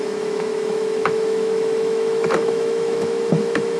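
A steady electrical hum runs under a few scattered, separate computer keyboard key clicks.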